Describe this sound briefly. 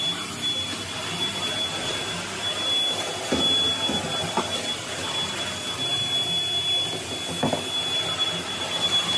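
Cordless stick vacuum cleaner running steadily over a tiled floor, its motor giving a steady high whine over the rush of air.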